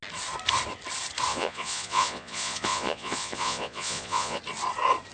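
Stone roller scraped back and forth over a flat stone grinding slab (shil-pata), grinding wet spice paste: a gritty rubbing stroke about two to three times a second.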